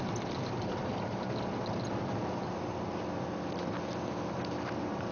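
Isuzu Giga dump truck's diesel engine running steadily as it drives along a gravel road, its low hum mixed with tyre and road noise and scattered small clicks and rattles.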